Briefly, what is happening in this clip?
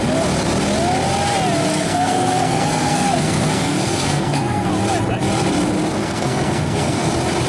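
Several demolition derby car engines running and revving at once, with pitches rising and falling over one another without a break.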